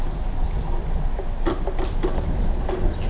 Kos, Greece, rain and thunder
11 April